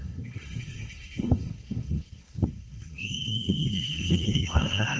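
A whistle blown in one long, steady, high blast of about two and a half seconds, starting a little past halfway, as the signal for the mass sapling planting to begin. Underneath, wind rumbles on the microphone, with a few thumps.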